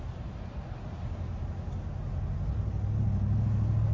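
Engine and road noise of a moving vehicle heard inside its cabin, a steady low rumble. From about three seconds in it grows louder, with a steady low hum rising out of it.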